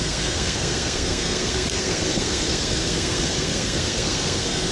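Steady rushing background noise outdoors, even in level, with a faint steady hum joining about a second in.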